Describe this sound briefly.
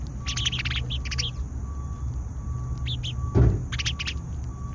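House sparrows chirping in three short bursts of quick high chirps over a steady low rumble, with a faint high beep repeating on and off.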